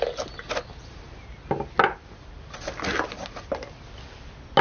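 Machined steel roller parts being taken from a cardboard box and set down on a wooden bench: a few knocks and clinks of metal on wood, the sharpest about two seconds in and just before the end.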